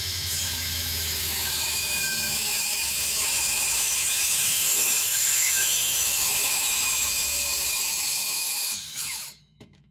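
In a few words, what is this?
circular saw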